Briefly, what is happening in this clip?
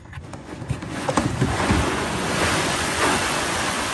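Plastic kayak hull dragged over sand.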